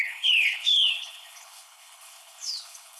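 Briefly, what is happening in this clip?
Green-winged saltator singing: three phrases of three quick, clear whistled notes, each note slurring down and each one pitched a step higher than the last.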